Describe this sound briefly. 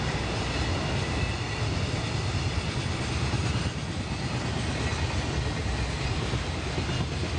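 Long container freight train hauled by an EF210 electric locomotive passing at speed.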